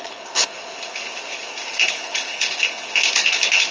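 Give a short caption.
Freshly greased Zebco spincast reel being worked by hand.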